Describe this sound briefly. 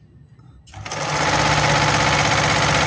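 Olimpia multi-stitch domestic sewing machine stitching fabric at a steady speed.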